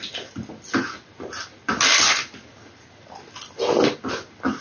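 Close-up eating sounds: crisp papad being broken and crunched while chewing, in a few short bursts, the loudest about two seconds in.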